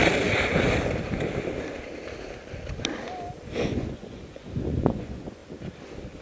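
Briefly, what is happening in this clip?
Skis scraping and chattering across bumpy, hard-packed snow through a series of turns. The noise comes in surges.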